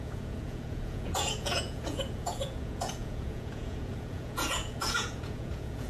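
A person coughing in two short fits: several coughs about a second in, then two or three more around four and a half seconds in. The coughing comes from drinking water too fast.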